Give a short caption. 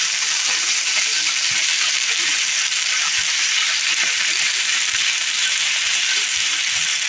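Thin potato slices sizzling steadily as they pan-fry in a skillet with the lid off. Light scattered knocks and scrapes come from a spatula turning the slices in the pan.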